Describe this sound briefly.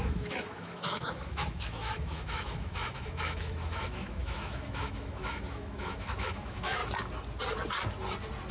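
Rottweilers panting hard after rough play, a quick rhythmic run of breaths.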